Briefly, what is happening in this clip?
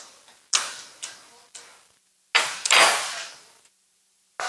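Short clinks and knocks of tableware: spoons, bowls and a metal pot lid being handled at a meal table, about seven separate taps.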